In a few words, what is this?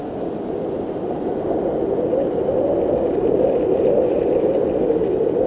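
snowmobile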